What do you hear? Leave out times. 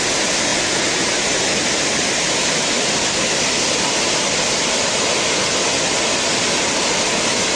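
A swollen waterfall carrying heavy muddy floodwater over a wide rock ledge, rushing steadily into a foaming pool.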